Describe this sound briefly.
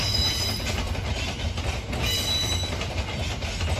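A class 60 diesel locomotive and its wagons run past over pointwork: steady rumble and wheel noise, with several short high wheel squeals.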